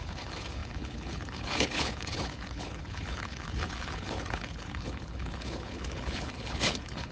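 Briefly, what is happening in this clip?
Steady wind rumble on the microphone, with tent fabric and a groundsheet rustling now and then as they are folded and stuffed into a bag.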